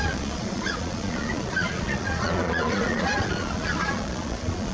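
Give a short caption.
A migrating flock of wild geese calling in flight.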